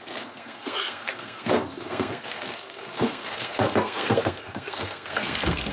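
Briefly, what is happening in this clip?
Cardboard boxes and plastic packaging being handled: irregular scraping, rustling and crinkling, broken by several sharp knocks.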